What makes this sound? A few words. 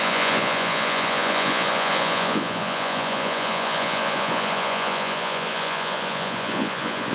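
diesel railcar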